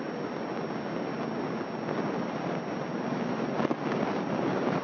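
Steady rushing cabin noise of a small training airplane in flight: engine and airflow noise, with a thin high tone running through it and a brief click about four seconds in.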